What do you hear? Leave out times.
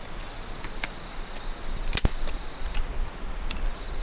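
Newly lit wood campfire crackling, with sharp pops at uneven intervals.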